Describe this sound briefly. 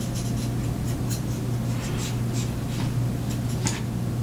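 A fingertip rubbing black pastel pigment onto a plastic model-kit part: short, irregular scratchy strokes, weathering its edges. A steady low hum runs underneath.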